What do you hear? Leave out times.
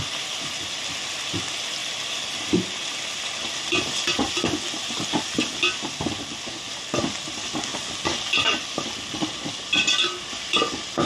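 Onions, tomatoes, green chillies and curry leaves sizzling in oil in an aluminium pot, a steady frying hiss.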